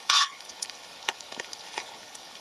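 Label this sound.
frying food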